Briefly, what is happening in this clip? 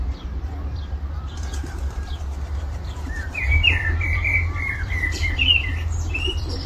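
Racing pigeons flapping their wings around a loft roof, with several bursts of high bird chirps over a steady low wind rumble.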